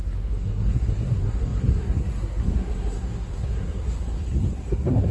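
Low steady rumble of a car, heard from inside the cabin, with a brief louder sound about five seconds in.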